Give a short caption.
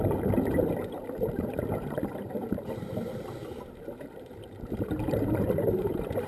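Scuba diver's regulator breathing recorded underwater.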